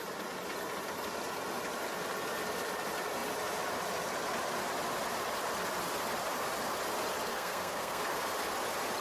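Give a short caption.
Kubota ER470 four-row combine harvester's diesel engine and cutting machinery running as it harvests flattened rice, growing steadily louder as it approaches.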